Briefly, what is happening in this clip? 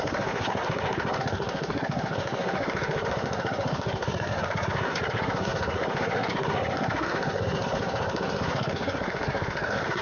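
Small Honda trail motorcycle's single-cylinder engine running steadily.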